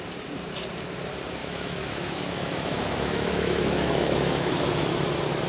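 A motor engine's steady drone, growing louder through the first half and easing slightly near the end.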